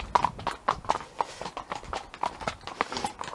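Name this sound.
horse hooves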